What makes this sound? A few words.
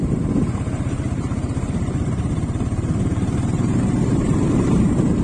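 motorcycle engine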